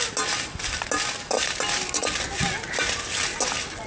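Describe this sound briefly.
Steel spoon scraping and clinking against a steel pan while dried red chillies are stirred and dry-roasted without oil.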